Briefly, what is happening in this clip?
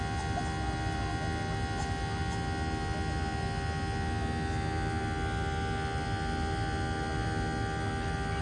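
Boeing 737 turbofan engines heard from inside the cabin beside the wing, running at climb power just after takeoff: a loud, steady deep rumble with several steady whining tones above it.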